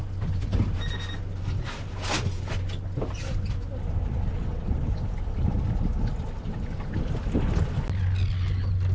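An engine running steadily, with wind and several sharp knocks over it.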